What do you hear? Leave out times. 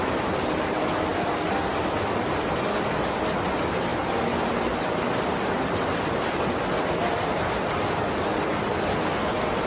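Mountain stream rushing over rocks in small cascades: a loud, steady rush of white water.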